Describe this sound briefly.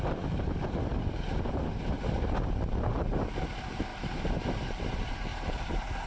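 Cummins V903 V8 diesel of a Scammell Nubian Mk10E airfield fire tender running as the truck drives past and away, with wind buffeting the microphone in gusts.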